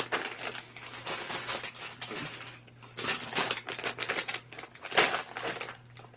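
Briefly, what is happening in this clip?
Potato chips crunching as they are chewed, in irregular crackly bursts.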